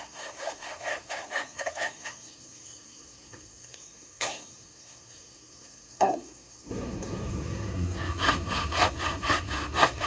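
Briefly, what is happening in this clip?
Hand saw cutting bamboo with a back-and-forth rasp. A short run of strokes and two sharp knocks come first.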